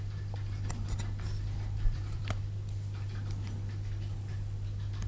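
Light clicks and taps of a smartphone and the metal parts of an aluminium bumper case being handled, with one sharper click a little past one and a half seconds in, over a steady low hum.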